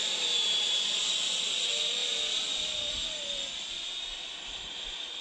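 High-pitched whine of the twin 120 mm electric ducted fans of a 1:9 scale radio-controlled F-35B jet in flight, fading as the model flies away.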